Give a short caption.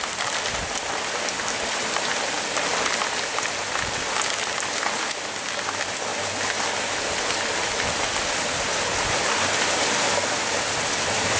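Heavy rain falling steadily in a thunderstorm.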